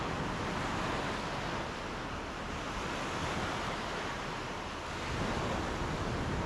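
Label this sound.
ocean waves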